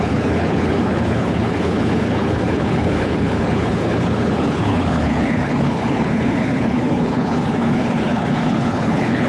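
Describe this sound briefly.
Pioneer 200 light aircraft's piston engine and propeller droning steadily, heard from inside the cockpit.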